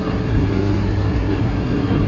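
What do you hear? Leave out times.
Steady low rumble of a moving suburban electric train heard from on board, with a faint steady whine over it.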